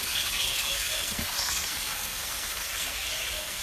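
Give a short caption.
Mixed birds in a tropical walk-in aviary chirping and calling: many short, high calls scattered throughout over a steady background hiss.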